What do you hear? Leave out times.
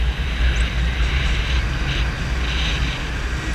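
Wind rushing over a GoPro microphone in flight under a paraglider: a steady low rumble.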